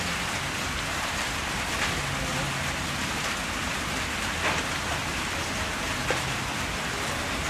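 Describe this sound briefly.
Steady rain-like hiss with scattered faint ticks.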